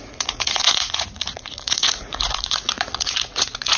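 Foil Pokémon TCG booster pack wrapper crinkling and tearing as it is pulled open by hand, in an irregular string of sharp crackles.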